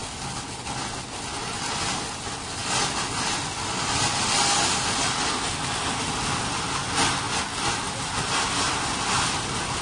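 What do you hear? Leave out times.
Ground firework fountain (a triple fountain) burning with a steady hissing rush.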